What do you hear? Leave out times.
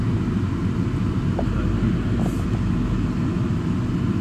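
Car driving, heard from inside the cabin: a steady low rumble of tyre and engine noise.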